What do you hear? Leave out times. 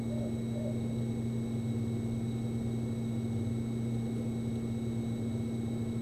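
Steady electrical hum and drone from workbench equipment.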